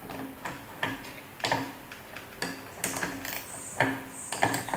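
Light metal clicks and taps from a coil spring and strut assembly being handled in a spring compressor, about a dozen, unevenly spaced.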